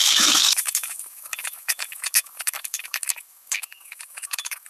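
Sliced shallots sizzling in hot oil in a wok, the hiss cutting off abruptly under a second in; then scattered faint clinks and scrapes of a metal spatula stirring against the wok.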